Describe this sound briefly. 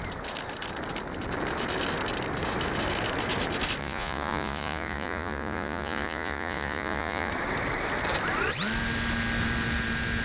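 Electric motor and propeller of a foam RC plane whining at a steady pitch, with wind rushing over the onboard camera.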